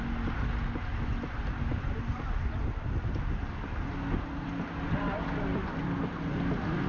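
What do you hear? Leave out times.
Cyclists riding past in a group with faint voices.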